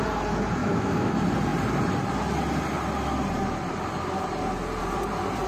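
An electric passenger train passing close by at speed, its wheels on the rails making a loud, steady rush with faint steady high tones above it.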